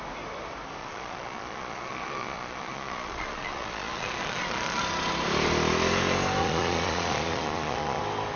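A motor vehicle's engine passing close by: it comes up about four seconds in, rises in pitch as it speeds up, holds steady for a few seconds, then drops away near the end.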